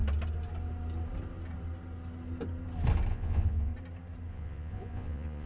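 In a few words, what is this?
forest harvester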